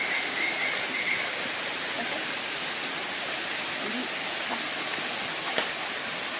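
Steady rushing of a forest stream and waterfall, an even noise with no break. There is one sharp click about five and a half seconds in.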